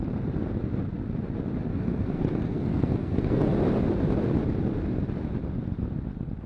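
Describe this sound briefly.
Rushing airflow buffeting the microphone of a camera mounted on a glider in flight.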